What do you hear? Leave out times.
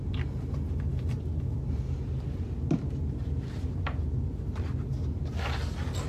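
Small handling sounds on a craft table: a few light clicks and taps and some rustling of fabric.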